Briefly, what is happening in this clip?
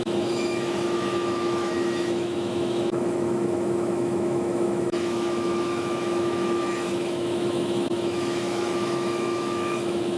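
Table saw running while plywood is fed through the blade along the rip fence: a steady hum with a higher whine that comes and goes as the blade cuts.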